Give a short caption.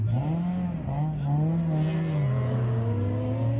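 Engine of a slalom competition car being driven hard, revs climbing and dipping several times in quick succession.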